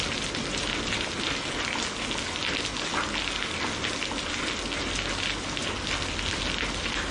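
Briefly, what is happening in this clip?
Steady rain falling, with individual drops ticking through it and a low rumble underneath.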